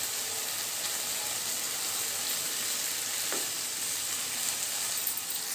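Cut green beans sizzling in oil in a nonstick kadai while a wooden spatula stirs them: a steady frying hiss with the spatula scraping through, and a few sharper scrapes about five seconds in.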